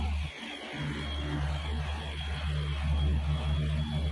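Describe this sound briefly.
Machine polisher running steadily while buffing correcting cream on a clear bra (paint protection film).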